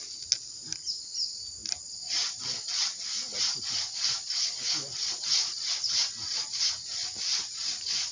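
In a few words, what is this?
hand saw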